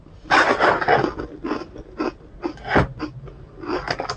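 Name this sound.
chewing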